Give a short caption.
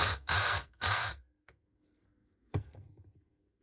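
Scattered clicks and knocks of metal parts being handled on an opened electric motor.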